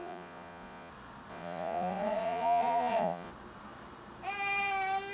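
Drawn-out, pitched vocal calls, each held for a second or more: one trails off just after the start, a lower, arching one fills the middle, and a higher, steadier one begins about four and a half seconds in.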